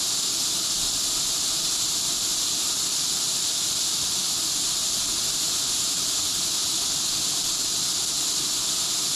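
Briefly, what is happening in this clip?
Waterfall cascading down rock slabs into a pool, a steady high hiss of falling and splashing water that does not change.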